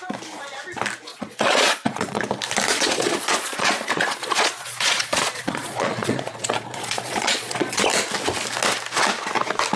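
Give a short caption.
Plastic wrap and packaging crinkling and tearing as sealed trading-card boxes are handled and opened.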